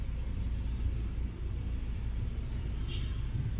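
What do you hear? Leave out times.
Idling traffic at a stop, heard from inside a car: a steady low engine rumble with motor scooters idling around it and a few swelling past.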